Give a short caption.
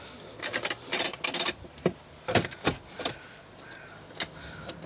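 Mercedes Marco Polo campervan's rear parcel shelf being worked into place.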